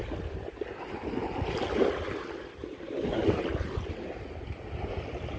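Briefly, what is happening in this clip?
Wind and water noise by the sea.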